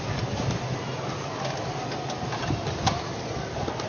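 Two sharp clicks about three seconds apart, with a few fainter ticks, as the plastic connectors on motorcycle battery leads are handled. A steady low hum runs underneath.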